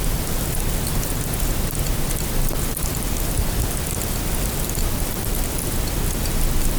Soundscapes > Nature
Field recording of a dying campfire's embers with wind, plane, and vehicle noises in the background.